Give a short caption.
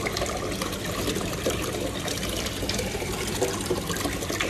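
Aquarium water trickling steadily over a constant low hum.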